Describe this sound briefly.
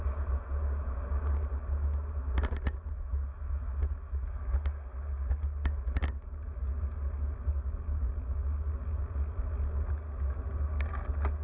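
Wind buffeting the microphone of an action camera on a moving road bicycle: a steady low rumble with road and tyre noise, and a few brief clicks and rattles scattered through it.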